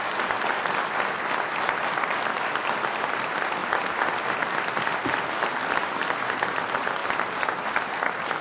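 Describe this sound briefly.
A large audience applauding.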